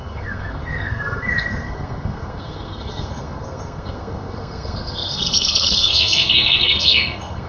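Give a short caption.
High-pitched bird calls.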